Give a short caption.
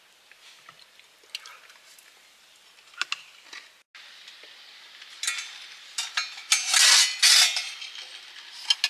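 Clinks and scrapes of a metal spoon against a plastic tub and glass jar.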